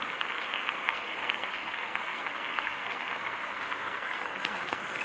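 Horse walking on a wet asphalt road, its hooves giving faint, irregular clops over a steady hiss, with one sharper clop near the end.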